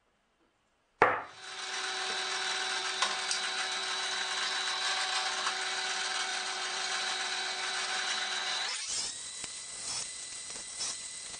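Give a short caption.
A bench drill press switches on with a sharp click and runs at a steady pitch.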